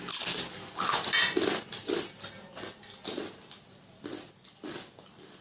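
A crisp papad bitten with a loud crunch about half a second in, then chewed with a run of crunches that grow fainter.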